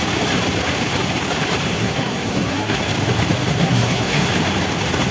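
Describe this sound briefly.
Steady, even outdoor background hiss with no distinct event.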